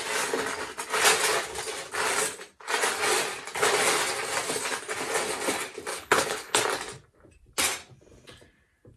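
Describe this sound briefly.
Loose Lego bricks clattering and rattling as hands rummage through a clear plastic storage tub of pieces.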